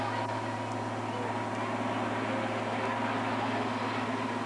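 Red International Harvester farm tractor's engine running hard at a steady pitch as it pulls a weight-transfer sled down the track.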